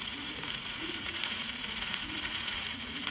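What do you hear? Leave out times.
Dual-shield flux-core wire welding arc running overhead on a root pass, with 75/25 argon/CO2 shielding gas: a steady, unbroken crackling sizzle.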